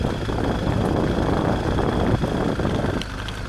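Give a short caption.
BMW GS adventure motorcycle engine running steadily while riding a gravel track.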